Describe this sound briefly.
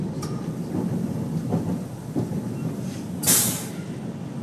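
Steady running rumble of a train on the rails, heard inside the driver's cab.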